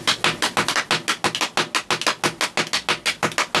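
Fast, steady rhythm of sharp hand strikes, about nine a second, kept up without a break: the gospel groove's 'pocket' being tapped out by hand.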